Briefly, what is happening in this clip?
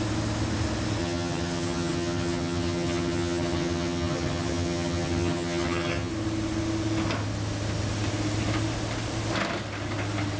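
Komatsu PC290 NLC excavator's diesel engine running steadily.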